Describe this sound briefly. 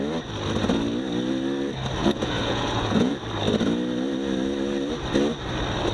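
2018 Husqvarna TX300's two-stroke single-cylinder engine revving up and down under changing throttle while the dirt bike is ridden.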